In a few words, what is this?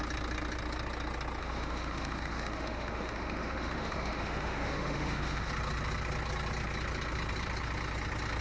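truck engine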